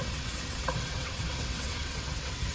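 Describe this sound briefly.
Food sizzling in a frying pan while being stirred, a steady hiss with a few light ticks.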